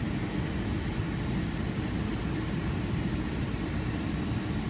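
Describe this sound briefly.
Steady low rumble of engine and airflow noise inside a Boeing 757-200's cabin, heard from a window seat over the wing as the jet descends on approach.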